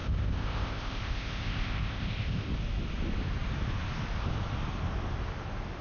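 Strong wind buffeting the microphone: a low, uneven rumble under a rushing hiss that swells for a few seconds in the middle.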